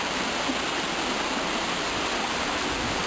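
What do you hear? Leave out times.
Waterfall water rushing over rocks: a loud, steady rush of noise.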